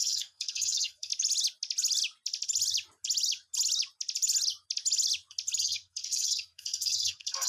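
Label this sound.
songbird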